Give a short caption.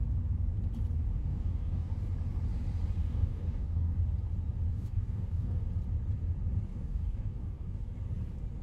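Car interior road noise while driving: a steady low rumble of tyres and engine.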